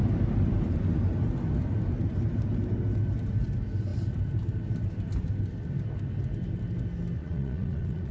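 Cabin noise of a Boeing 737-700 rolling out on the runway just after landing: a low rumble from the engines and wheels that eases off slowly as the jet slows, with steady engine tones standing out more clearly in the second half.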